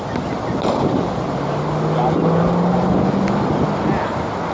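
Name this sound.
ambient noise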